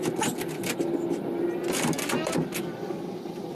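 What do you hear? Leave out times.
Vinyl wrap film crinkling and crackling as it is lifted, stretched and smoothed by hand over a car door, in irregular sharp clicks that bunch together in a few busier stretches.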